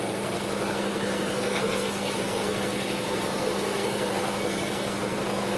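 A small engine running steadily, with the indistinct chatter of a crowd.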